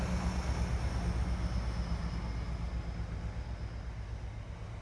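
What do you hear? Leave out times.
Diesel-hauled freight train passing.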